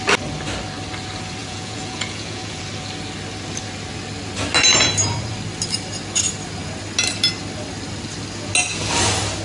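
Metal cutlery clinking and tapping on a ceramic plate while a stuffed tomato is served and cut: a ringing clink about four and a half seconds in, a few lighter taps after it, then a sharp tap near the end followed by a short scrape.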